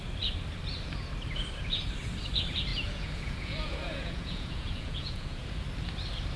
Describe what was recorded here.
Under the tree, Birds sound, The sound of the ambulance, Playing baseball, Here was the home area of soldiers from China, Binaural recordings, Sony PCM D100+ Soundman OKM II